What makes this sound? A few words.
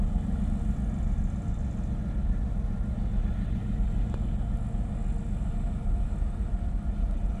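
diesel locomotive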